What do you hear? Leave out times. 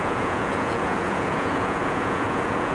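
Steady cabin noise of an airliner in flight: a loud, even rush of engine and airflow noise.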